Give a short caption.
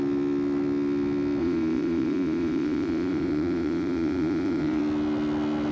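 2019 Kawasaki Z125's 125cc single-cylinder four-stroke engine through an aftermarket Delkevic exhaust, running steadily on the move.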